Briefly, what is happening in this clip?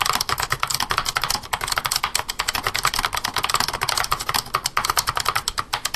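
Typing on an IBM/Lexmark M4 rubber-dome keyboard.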